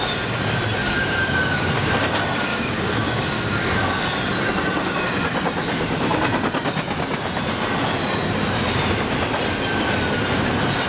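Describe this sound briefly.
Double-stack intermodal freight train of container well cars rolling past at speed: a steady rumble and clatter of steel wheels on the rails.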